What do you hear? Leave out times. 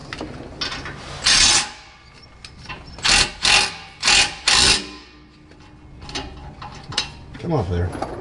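Hand socket ratchet clicking in short runs of strokes, running down the bolts on an exhaust pipe flange. The runs come in bunches.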